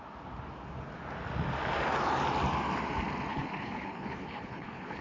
Soundscapes > Urban
voice 7 14-11-2025 car
CarInTampere, vehicle